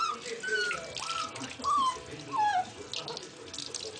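Tap water running and splashing as a young puppy is rinsed in his first bath, with a run of about six short, high whimpers that slide down in pitch.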